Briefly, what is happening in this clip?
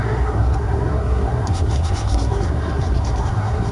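Small paintbrush scratching lightly across watercolour paper in many short strokes, laying in fur detail, over a low steady hum.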